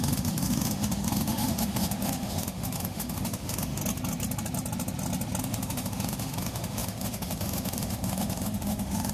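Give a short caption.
Turbocharged big-tire drag-race car engines idling loudly and steadily, with small swells.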